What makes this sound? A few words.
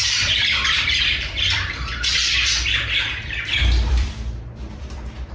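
budgie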